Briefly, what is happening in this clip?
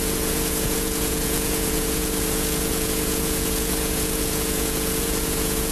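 Steady hiss with a constant low electrical hum underneath and no other sound: the noise floor of an old analogue video recording.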